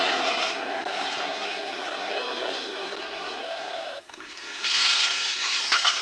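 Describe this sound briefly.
Semi-trailer truck hauling fish-transport tanks on the highway.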